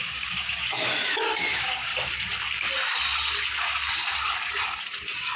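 Masala paste sizzling as it fries in an aluminium kadai, a flat spatula stirring and scraping through it; it is the roasting (bhunna) stage of the curry. A brief louder sound comes about half a second in.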